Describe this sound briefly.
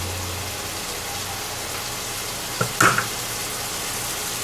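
Food frying in a wok with a steady sizzle, while a wooden spatula stirs it and clicks and taps against the pan.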